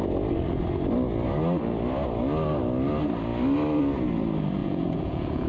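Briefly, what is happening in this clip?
Motocross bike engine, heard from on the bike, revving hard and dropping off again and again as the rider accelerates down the straights and shuts off for the turns.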